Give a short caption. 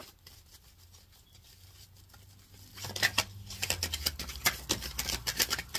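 Tarot cards being shuffled by hand.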